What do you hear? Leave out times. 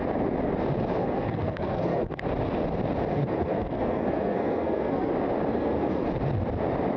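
Wind rushing over the microphone of a downhill skier, mixed with the steady scrape of skis over snow.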